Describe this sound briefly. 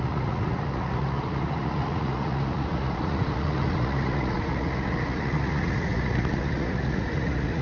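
Heavy diesel tractor-trailer trucks hauling railcars running past at low speed, with other road traffic.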